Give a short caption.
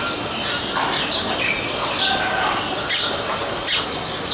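Several small birds chirping and singing, with many short, quick calls overlapping.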